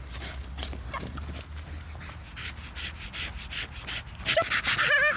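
Staffordshire bull terrier panting hard while chasing a flirt pole lure, with a couple of short high whines about four and a half seconds in.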